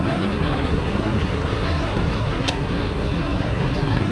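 Steady drone of road traffic, with vehicle engines running.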